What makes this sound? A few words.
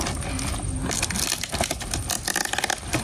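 packing tape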